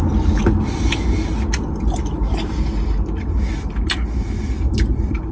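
A man chewing a mouthful of beef with his mouth, making irregular wet clicks and smacks, over a low steady rumble.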